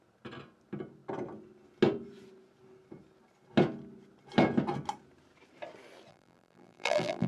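New cast-iron brake rotor being pushed and worked onto a car's front spindle: a series of irregular clunks, several of them ringing briefly, with a longer scrape about seven seconds in.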